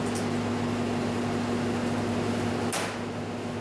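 Steady mechanical hum and hiss of room equipment, like ventilation or a machine running, with one sharp click about three seconds in, where a higher tone in the hum drops out.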